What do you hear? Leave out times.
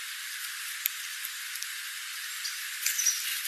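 Small seed-eating birds, dark-eyed juncos and sparrows, pecking and hopping on scattered birdseed: light scattered ticks over a steady hiss.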